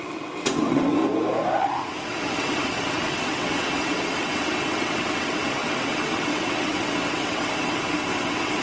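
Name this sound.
metal shaper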